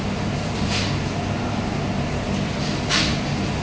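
Steady low hum and rush of commercial kitchen equipment, with two brief hisses, about a second in and just after three seconds.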